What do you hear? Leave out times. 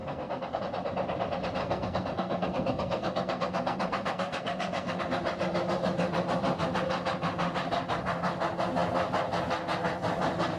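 Narrow-gauge steam tank locomotive working a passenger train, its exhaust beating fast and growing louder as it approaches.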